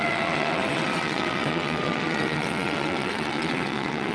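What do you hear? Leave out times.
Fouga Magister's twin Turbomeca Marboré turbojets shutting down.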